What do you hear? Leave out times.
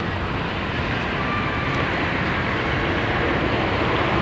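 Heavy truck diesel engines running as trucks drive off.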